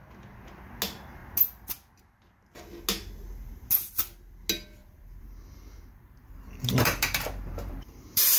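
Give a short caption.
Compressed air hissing in short bursts at a motorcycle tire's valve stem, with sharp clicks and knocks of the air chuck and tire gauge between.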